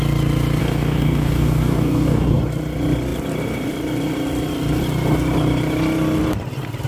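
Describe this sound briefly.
A motor vehicle's engine running steadily while driving along a dirt road.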